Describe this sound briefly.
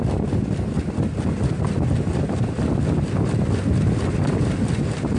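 CNC broom tufting machine running, its tufting head rapidly punching bundles of plastic bristles into a broom head: a fast, steady mechanical clatter of strokes over a machine hum.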